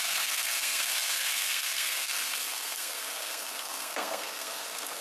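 Frying pan of ground beef, kidney beans, corn and tomato sizzling steadily on the hob, a little louder at first and easing off. A single light clink about three and a half seconds in.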